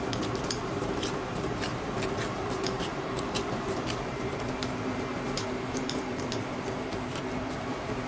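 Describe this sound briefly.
Steady fan-like whir with a low hum, and scattered light clicks and taps throughout.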